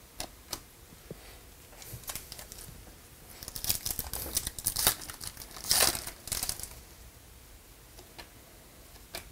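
The foil wrapper of a 2018 Topps Stadium Club baseball card pack being torn open and crinkled, loudest about five and a half seconds in. A few light clicks come from trading cards being handled before and after.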